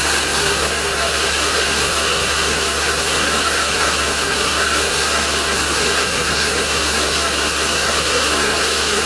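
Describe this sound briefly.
Small electric pressure washer running steadily: a constant motor-and-pump hum under the hiss of the water jet spraying onto a concrete floor. It is pumping through a homemade high-pressure line made from ordinary garden hose.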